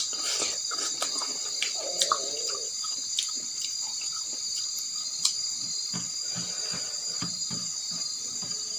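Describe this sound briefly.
Crickets chirring steadily in the background, with eating sounds over them: hand-eating from a steel plate, mixing rice and chewing. This gives a scattering of sharp clicks.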